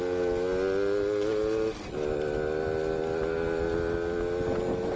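Yamaha two-stroke moped engine running at steady revs while riding, with an even, slightly rising pitch. The sound dips briefly about two seconds in, then picks up again at much the same pitch.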